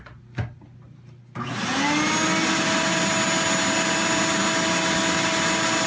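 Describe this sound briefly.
Three knocks.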